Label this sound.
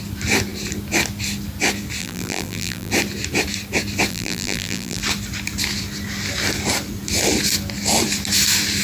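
pen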